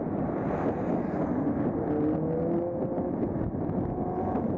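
Motorcycle running at highway speed, heard from on board: heavy wind rush on the microphone over the engine, whose note climbs slightly in the middle.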